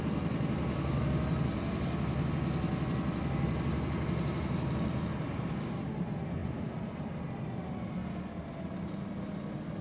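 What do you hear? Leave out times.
Caterpillar C13 diesel engine of a NABI transit bus, heard from on board.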